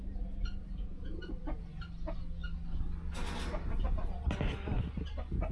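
Farmyard fowl clucking in short, scattered calls. A brief noisy burst comes a little past halfway, followed by a few knocks.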